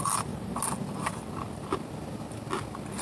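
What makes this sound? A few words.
chewing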